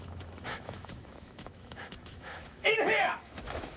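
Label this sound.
voice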